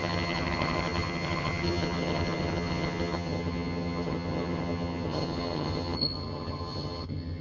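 Paper mill machinery running: a loud, steady rumble and hiss with a faint whine. It changes abruptly at several cuts and drops quieter about six seconds in.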